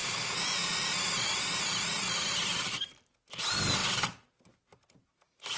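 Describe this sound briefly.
Kobalt brushless hammer drill boring a large hole in a wooden post.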